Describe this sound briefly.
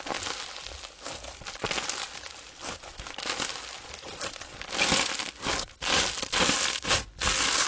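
Hands squeezing and kneading slime close to the microphone: a dense, continuous run of small crackles and pops.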